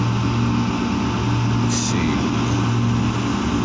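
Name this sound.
machine hum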